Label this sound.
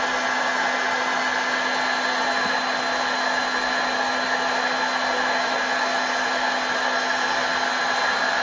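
CNC mill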